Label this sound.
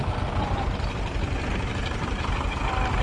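tractor engine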